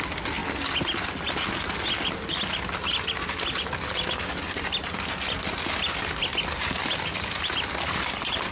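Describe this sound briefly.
A brood of Muscovy ducklings peeping constantly, many short high calls overlapping.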